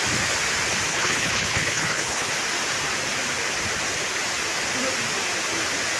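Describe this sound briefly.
Heavy rain pouring steadily: a dense, even hiss that holds at the same level throughout.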